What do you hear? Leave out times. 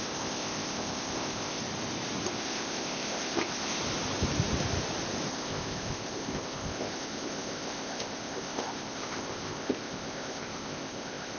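Steady rushing of a small mountain stream running beside the road, with a few brief low thumps.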